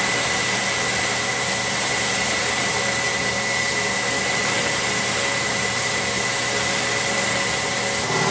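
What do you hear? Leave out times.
Compressed-air paint spray gun hissing steadily as paint is sprayed, over a steady machine hum.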